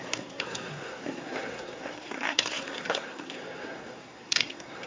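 Corrugated plastic split-loom tubing being flexed and handled as wires are fed into it: scattered light clicks and rustling, with a small cluster of clicks near the end.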